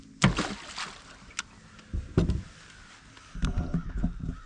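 A loud knock and clatter in a fishing boat about half a second in, followed by scattered knocks and rattles and a longer stretch of handling noise near the end.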